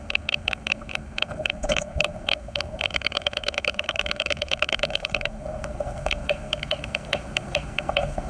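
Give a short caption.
Tiny 8-ohm speaker driven by a cheap soldered oscillator kit, putting out a quiet train of clicks with a faint tone.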